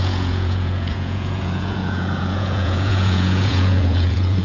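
Road traffic: a steady engine hum, with a passing vehicle growing loudest about two and a half to three and a half seconds in.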